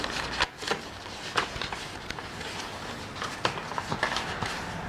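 Paper pages of a handmade journal being handled and turned: soft rustling with scattered light clicks and taps.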